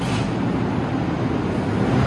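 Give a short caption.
R142-series New York subway train leaving the station.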